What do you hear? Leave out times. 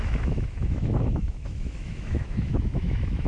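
Wind buffeting the microphone as a mountain bike descends fast on a dirt trail, with a steady low rumble and many short knocks and rattles from the bike going over bumps.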